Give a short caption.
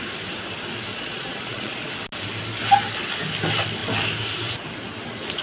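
Mutton liver pieces frying dry in a wok with a steady low sizzle.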